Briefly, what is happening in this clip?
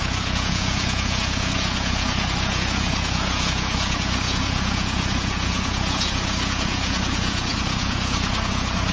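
Tractor engine running steadily under load, mixed with the steady cutting noise of a tractor-mounted hydraulic reciprocating sickle bar trimmer shearing through berry bushes.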